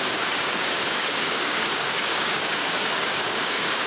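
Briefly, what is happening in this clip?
Running stream water: a steady, unbroken rush of flowing water, loud and close.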